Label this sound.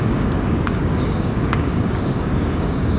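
ambience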